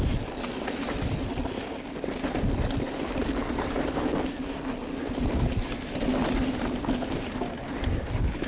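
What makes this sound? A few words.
motor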